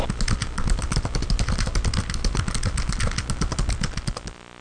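A rapid, even run of sharp clicks, about ten a second, like fast typing, which cuts off abruptly about four and a half seconds in.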